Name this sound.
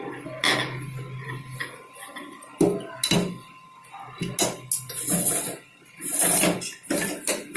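sewing machine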